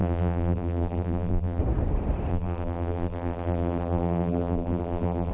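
Steady low roaring rumble of a volcanic crater erupting in lava fountains, mixed with wind buffeting the microphone.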